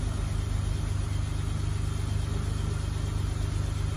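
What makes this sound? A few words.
engine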